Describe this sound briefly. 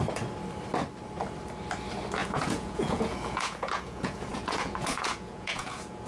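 Kitchen things being handled on a tiled counter: a plastic food container set down, a glass jar and a spoon, giving scattered clicks and knocks.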